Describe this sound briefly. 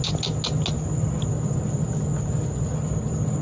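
Steady high-pitched insect chorus.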